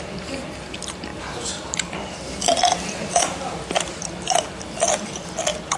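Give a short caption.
Close-up mouth sounds of a person chewing fermented skate sashimi.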